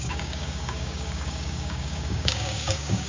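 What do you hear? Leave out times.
Wet clicking of a silicone spatula mixing egg-and-flour-coated chicken in a bowl.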